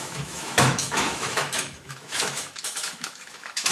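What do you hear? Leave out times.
Hands handling RC crawler kit parts and packaging: rustling with a run of small clicks and knocks.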